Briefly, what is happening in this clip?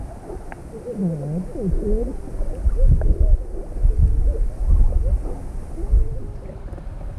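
Muffled, indistinct voices rising and falling in pitch.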